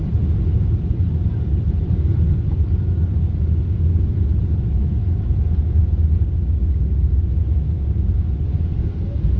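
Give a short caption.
Cabin noise of a Boeing 777-300 taxiing.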